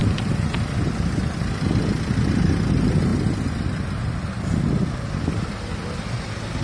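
Low, uneven rumble of wind and road noise picked up while riding a bicycle, with a few light clicks in the first second.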